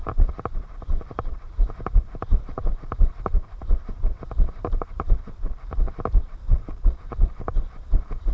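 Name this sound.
footsteps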